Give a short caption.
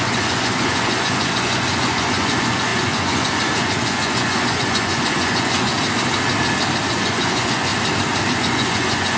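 Tractor engine running steadily under load, driving a Hesston 745 round baler as it picks up a windrow of hay, the baler's pickup and belts adding a continuous mechanical rattle. A faint steady high whine runs through it.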